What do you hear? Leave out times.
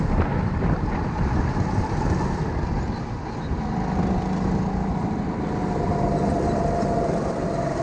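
Rental go-kart driven around a track, heard from on board: its motor's note rises and falls with the throttle over a steady rush of noise.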